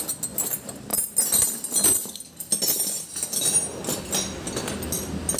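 Steel combination and open-end wrenches clinking and clattering against each other as they are pushed together into a pile on a wooden board: a rapid, irregular run of metallic clinks.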